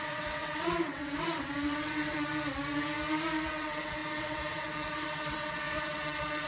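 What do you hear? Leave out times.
DJI Mini 2 quadcopter drone hovering, its four propellers giving a steady high whine.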